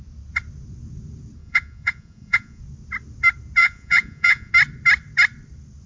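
Hen turkey yelps, about twelve in all. A few spaced notes come first, then a quicker run of eight about three a second, each a high note breaking down to a lower one.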